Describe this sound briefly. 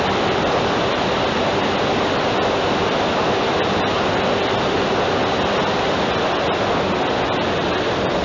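Steady wind rush over a camera mounted on a FlightLine Spitfire 1600 RC warbird in flight.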